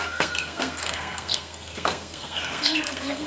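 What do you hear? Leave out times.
Light clicks and rustles of split weaving strips being worked into an open-weave basket by hand, with short high chirps of birds in the background.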